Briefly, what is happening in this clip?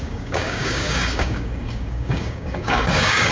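Cordless drill-driver running in short runs on the screws of a Samsung 360 ceiling cassette air conditioner, among clicks and clatter of its plastic and metal parts being handled.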